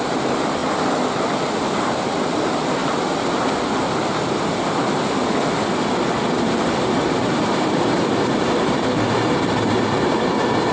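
Steady hiss of rain with a train drawing near, the sound slowly growing louder and a faint whine coming in near the end.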